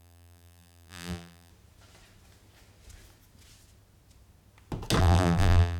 Sound effects > Objects / House appliances
Washing machine HighOne 15min L-MKE600 front R-NT5 Rear
Subject : A15min cycle of my washing machine, a "wf 580 d w701t" by Highone. Date YMD : 2025 July 23 Location : Albi 81000 Tarn Occitanie France. Sennheiser MKE600 P48, no filter (1m infront of the washing machine). And a Rode NT5 placed at the back (top left side, if viewed from the front.) Weather : Processing : Trimmed and normalised in Audacity.